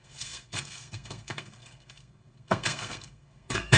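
Metal dough cutter scraping and tapping on a metal baking sheet as bread dough is cut and handled, with a sharp knock near the end that leaves a brief metallic ring.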